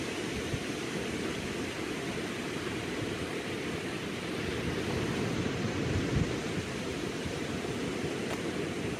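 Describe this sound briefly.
Surf from small waves breaking along a sandy beach.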